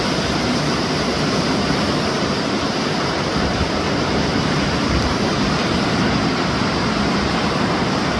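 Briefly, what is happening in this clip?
Steady rushing noise of surf breaking along the beach, mixed with wind on the microphone.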